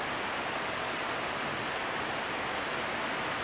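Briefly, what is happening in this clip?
Steady rush of water pouring through the canal lock gates into the chamber.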